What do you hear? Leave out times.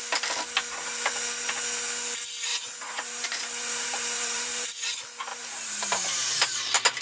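Radial arm saw cutting PVC pipe.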